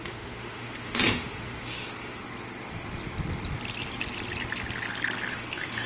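Aloe vera drink trickling from a small cut in a plastic bag into a ceramic mug, with the bag crinkling in the hands; the trickle starts about two and a half seconds in. A short sharp noise comes about a second in.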